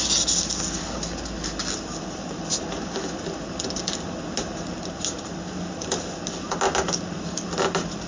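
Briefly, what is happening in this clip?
Origami paper being folded and creased by hand on a wooden table. Faint rustling, crinkling and sliding, with scattered small taps and a few louder rustles spread through, over a faint steady hum.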